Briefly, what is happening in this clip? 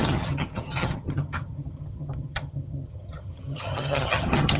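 Handling noise: scattered light clicks and knocks.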